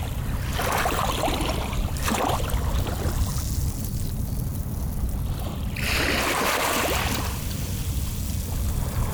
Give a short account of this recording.
Recording of the sea at the very end of the Pointe d'Arçay, a sandy jetty. At the backyard, the fishing vessels drone.